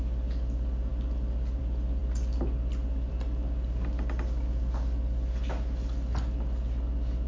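People eating with their bare hands: faint, scattered squishes and small clicks of fingers working rice and grilled chicken on a plastic-covered table. A steady low hum runs underneath.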